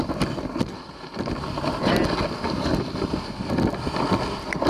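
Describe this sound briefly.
Dog sled travelling along a trail: a steady rushing noise with wind on the microphone, and scattered small knocks and rattles.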